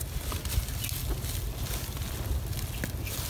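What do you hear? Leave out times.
Scattered rustles and crackles of dry straw and plants being handled.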